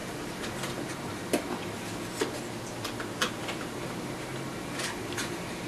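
Irregular light clicks and taps of a small tool probing inside the front of a 1985 Emerson portable TV set, working loose a penny lodged in it. About five sharper ticks stand out over a low steady hum.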